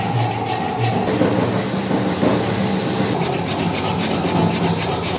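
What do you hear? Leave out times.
Hand saw cutting through a wooden block clamped in a bench vise, with steady back-and-forth strokes of the teeth rasping through the wood.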